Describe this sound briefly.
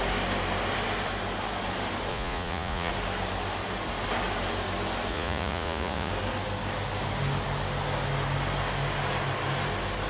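Automatic deodorant-stick assembly machine running, its vibratory bowl feeders and turntable stations making a steady mechanical drone over a constant low hum.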